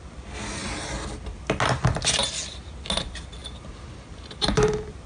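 A finger craft cutter drawn through cardstock along a ruler, a soft scraping hiss, followed by several light knocks and clatters as the ruler and cut paper are shifted on the cutting mat.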